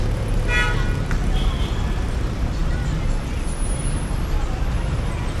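Street traffic: a steady low rumble of vehicle engines, with one short horn toot about half a second in.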